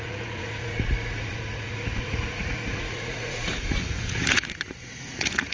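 Outboard motor of a rigid inflatable boat running at speed, with a steady hum under the rush of water and spray off the hull. Two short loud splashes come near the end, about a second apart.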